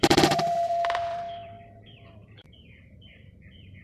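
PR900 PCP air rifle firing: a sharp report with a metallic ringing tone that fades over about two seconds, and a second knock about a second after the shot. Small birds chirp through the second half.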